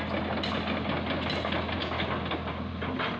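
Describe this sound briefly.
Hydraulic crawler excavator's diesel engine running steadily while it works its boom and bucket.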